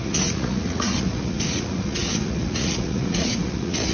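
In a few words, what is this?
spray paint can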